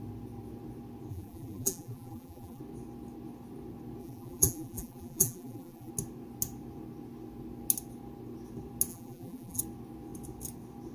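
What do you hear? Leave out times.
Sharp, scattered metallic clicks as a hook pick works the pins of a DOM Sigma pin-tumbler cylinder under tension, about a dozen at irregular intervals.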